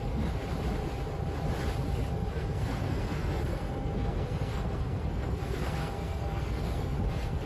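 Wind buffeting the microphone on a tender boat under way, over the rush of water along the hull and the steady drone of its engine with a faint steady whine.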